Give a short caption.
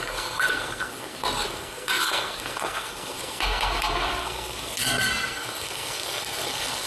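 Metal wok ladle scraping and knocking against a steel wok as crab pieces are tossed in bubbling chili sauce, over a steady sizzle.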